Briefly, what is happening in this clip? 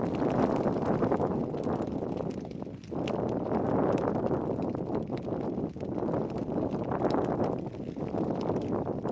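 Dry grass burning in a low flame front, a dense crackling over a steady rushing sound.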